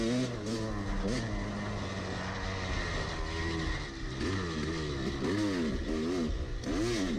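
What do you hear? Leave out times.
Yamaha YZ250 two-stroke dirt bike engine revving up and down over and over as the rider opens and closes the throttle.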